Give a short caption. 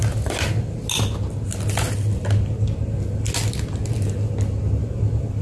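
Plastic markers and crayons clicking and tapping against each other and a clear plastic tub as they are handled, a scattering of light clicks over a low steady hum.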